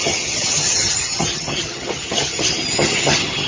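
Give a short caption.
Container flatcars of a long freight train rolling past close by, wheels clattering over the rail joints.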